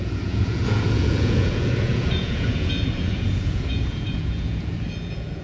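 A train rolling past on the rails: a low rumble that swells quickly, peaks about half a second in, then slowly fades. Brief high squeals from the wheels come in clusters through the middle and later part.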